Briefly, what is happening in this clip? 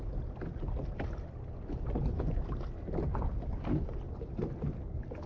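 Wind rumbling on the microphone over choppy sea, with water splashing and slapping close by at irregular moments.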